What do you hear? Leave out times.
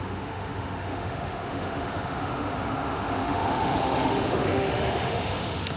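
A golf cart driving past on a wet road.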